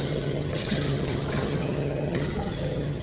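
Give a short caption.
Badminton rally in a reverberant gym hall.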